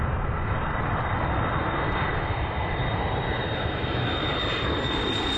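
Boeing E-3 Sentry AWACS's four TF33 turbofan engines running at approach power as the jet passes low overhead: a loud steady jet rumble with a thin high whine, the hiss growing brighter near the end as it comes closest.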